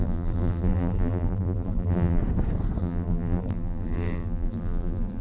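Wind buffeting the microphone over the steady running of a Suzuki V-Strom 650's V-twin engine as the motorcycle climbs a mountain road.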